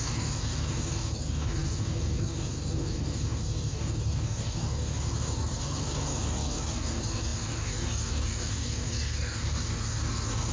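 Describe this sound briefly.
Shower sprayer hissing steadily as it jets water onto a wet dog's coat in a grooming tub, over a steady low hum.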